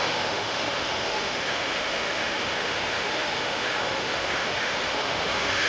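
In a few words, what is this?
hair dryer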